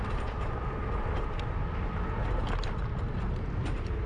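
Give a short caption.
Steady wind and road rumble on a camera microphone riding along on a bicycle, with scattered small clicks and rattles and a faint hum that wavers slowly in pitch.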